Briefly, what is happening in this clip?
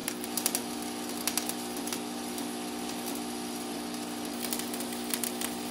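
Stick (arc) welding on a steel fuel tank: the electrode's arc crackles and spits steadily over a low, steady hum.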